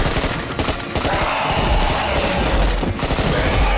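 Rapid, sustained gunfire in a film soundtrack, with a long pitched sound laid over it from about a second in.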